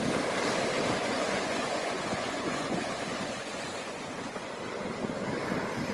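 Ocean surf breaking and foaming water washing in over the shore, a steady rush that eases a little midway and builds again toward the end.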